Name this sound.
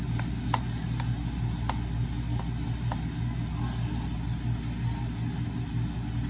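machine motor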